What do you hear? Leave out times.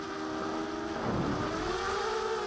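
Brushless motors and HQ 5x4 propellers of a Mini-H FPV quadcopter whining steadily in flight, heard from the onboard camera.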